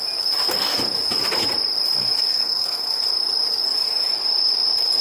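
Singing insects: a continuous, steady, high-pitched trill that never breaks, with a few faint clicks in the first two seconds.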